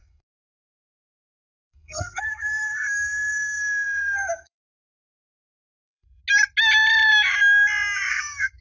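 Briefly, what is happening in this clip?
Rooster crowing.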